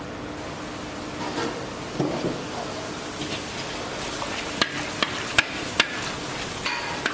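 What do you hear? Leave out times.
Hot oil sizzling steadily as round pieces of dough deep-fry in an iron kadai, stirred with a perforated metal slotted ladle.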